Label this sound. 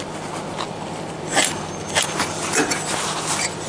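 pencil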